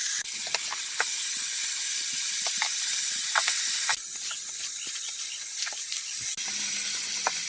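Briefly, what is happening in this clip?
A wood cooking fire under a pot of simmering broth: steady hissing with scattered crackles and sharp clicks. The sound comes in short pieces that start and stop abruptly.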